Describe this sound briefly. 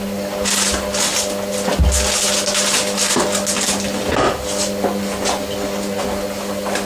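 Clinks and knocks of kitchen items (jars, a utensil holder, a wooden cutting board) being picked up and set down on a stone worktop while it is cleaned, several sharp knocks scattered through.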